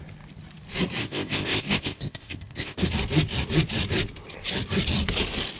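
Curved pruning handsaw cutting through the trunk of a small tree, in rapid back-and-forth strokes that start about a second in and stop just before the end.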